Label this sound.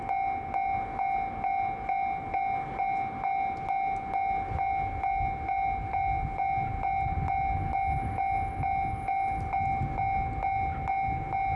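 crossing bell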